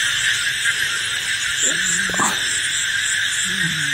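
Night insects calling in a steady, continuous high-pitched chorus, with a fainter higher chirp repeating about three times a second. A few short low whines come about two seconds in.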